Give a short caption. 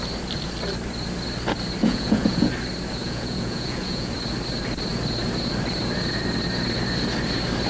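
Crickets chirring steadily in a continuous high trill.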